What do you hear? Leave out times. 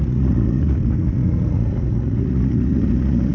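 Single-cylinder trail bike engine under way on a dirt track.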